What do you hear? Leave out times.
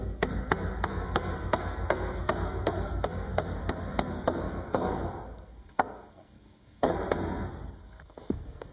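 A hammer tapping shim shingles in behind a door's hinge jamb.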